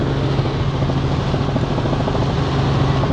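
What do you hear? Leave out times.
Robinson R44 II helicopter in flight, heard from inside the cabin: a steady drone of engine and rotors with a strong, constant low hum.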